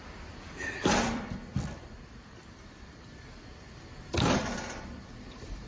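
Split hickory firewood logs being shifted in a pickup truck bed, knocking and scraping against other logs and the bed. There are two loud clattering knocks, about a second in and about four and a half seconds in, and a lighter knock just before the two-second mark.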